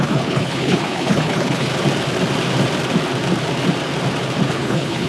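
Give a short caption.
Heavy rain falling on a car's roof and windshield, heard from inside the car.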